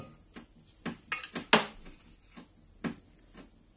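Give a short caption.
Scattered metal clinks and knocks as a screwdriver pries the valve cover off a Kawasaki ZZR400 engine head and the cover is lifted free.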